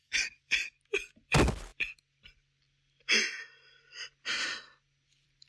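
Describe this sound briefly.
A man's voice crying without words.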